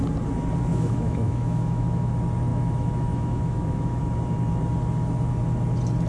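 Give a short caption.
Goodman gas furnace running: a steady low mechanical hum with a few faint steady whine tones above it.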